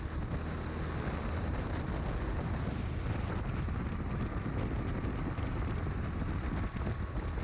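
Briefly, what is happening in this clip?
Go-kart engine running under throttle on track, its pitch wavering up and down through the corners, over a heavy low rumble of motion and wind.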